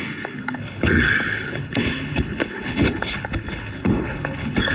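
Plastic lower grille trim on a BMW E39 front bumper being levered with a plastic trim tool: scattered clicks, knocks and short scrapes as the stubborn clips are worked loose, the sharpest knocks about two seconds in and about four seconds in.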